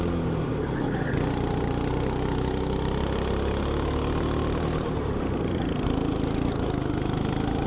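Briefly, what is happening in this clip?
Go-kart engine heard from the driver's seat, its pitch rising and falling as the kart accelerates and eases off through the corners.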